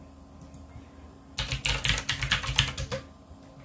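Typing on a computer keyboard: a quick run of keystrokes lasting about a second and a half, starting a little over one and a half seconds in.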